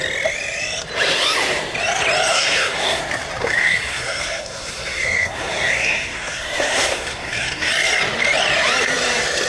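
Arrma Talion BLX 6S brushless RC car being driven hard, its electric motor whining up and down in pitch as the throttle is worked on and off, with a short loud rush of noise about a second in.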